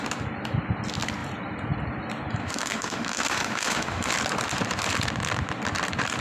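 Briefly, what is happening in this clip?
Plastic snack packets crinkling and crackling as hands handle and open them.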